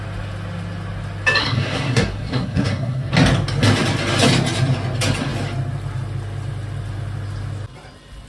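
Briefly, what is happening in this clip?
Dishes and cutlery clattering: a burst of scraping and clinking.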